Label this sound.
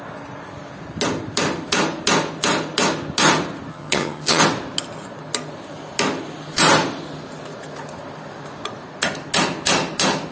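hammer and punch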